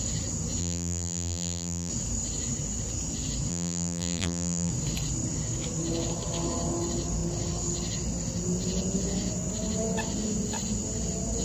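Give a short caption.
Night insects trilling steadily in one high, unbroken tone.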